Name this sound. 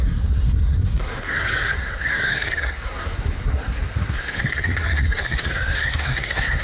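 frog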